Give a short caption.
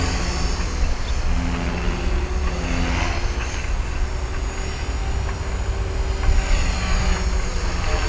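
HK-450 electric RC helicopter flying loops at a distance, its rotor and motor hum shifting in pitch as it manoeuvres, under wind buffeting the microphone.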